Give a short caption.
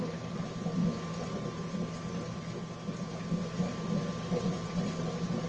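Reef aquarium's water circulation running steadily: a constant wash of moving water with a steady pump hum underneath.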